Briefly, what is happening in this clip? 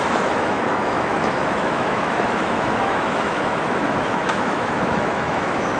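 Steady engine and road noise of a city bus in motion, with no distinct events.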